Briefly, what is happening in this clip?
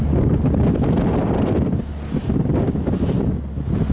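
Motorboat engine running steadily under heavy wind buffeting on the microphone and the wash of waves.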